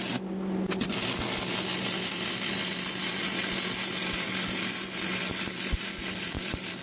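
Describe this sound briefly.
Stick-welding arc from a Lincoln tombstone welder burning a 5/32-inch 6011 rod, a steady sizzle with scattered pops over a low hum, as it fills a large void in the joint.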